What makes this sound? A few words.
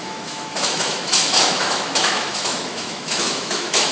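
footsteps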